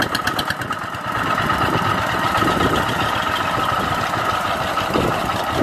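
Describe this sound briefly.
Single-cylinder diesel engine of a two-wheel walking tractor running steadily under load with a rapid, even beat while its rotary tiller works through wet paddy mud.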